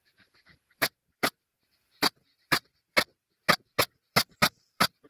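Pneumatic nail gun firing about a dozen nails, one at a time, into the timber of wooden beehive frames. Each shot is a sharp single crack, at irregular intervals that come quicker in the second half.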